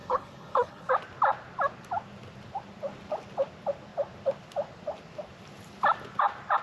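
Turkey yelping: a run of about six loud yelps, then a softer run of about ten, then a loud, quicker run starting near the end, each yelp short and about a third of a second apart, the cadence used to call in a gobbler.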